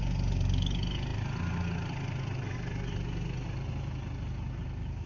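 Diesel engine of a loaded six-wheel dump truck running as the truck pulls away: a steady low drone that eases slightly toward the end.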